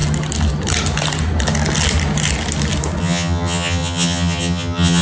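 Plastic wrapper of a gummy candy crinkling and crackling irregularly as a child works at tearing it open by hand.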